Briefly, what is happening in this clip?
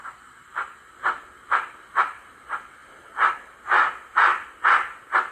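Steam chuffs from a sound-equipped H0e narrow-gauge model steam locomotive as it pulls its coaches along.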